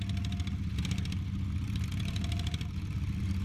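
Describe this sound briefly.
Racing lawn mower's engine running steadily at speed, heard close up from the driver's seat, with a few sharp knocks scattered through.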